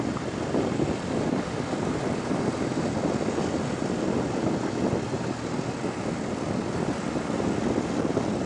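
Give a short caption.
Strong wind rushing and buffeting over the microphone of a moving vehicle, with its engine running underneath.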